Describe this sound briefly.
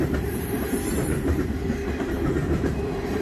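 Railroad tank cars of a freight train rolling past close by: a steady rumble of steel wheels on rail with a regular clickety-clack.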